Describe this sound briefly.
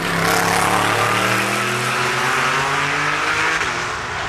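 GT race cars passing one after another at speed.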